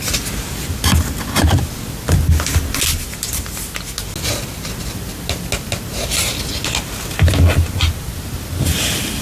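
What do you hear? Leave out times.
Paper stationery and clear plastic packaging being handled: pages and sheets flipping and rustling, plastic sleeves crinkling, with a few soft thumps as things are set down on the wooden desk.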